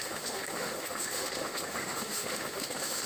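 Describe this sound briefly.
A pot of fish and pumpkin curry bubbling at a simmer, with light clicks as fried fish pieces are slid from a steel plate into it.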